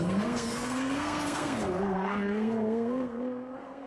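Car engine revving: the pitch climbs, drops sharply about two seconds in, then climbs slowly again and fades out at the end.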